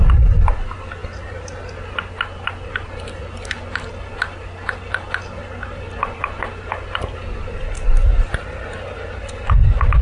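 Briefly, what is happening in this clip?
Dry ASMR mouth sounds close to the microphone: tongue clicks and wet lip pops in irregular flurries. A few short, low rumbles on the microphone come and go in between.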